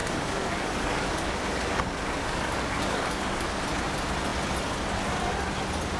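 Steady hiss of road traffic along a busy street, with a low steady engine hum and one short click about one and a half seconds in.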